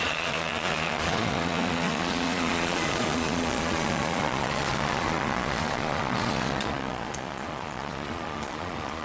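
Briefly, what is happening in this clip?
City street traffic noise: a steady rush of cars and trucks.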